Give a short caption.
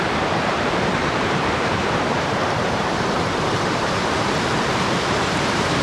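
Waterfall and the rocky creek below it running, a steady, unchanging rush of falling and tumbling water.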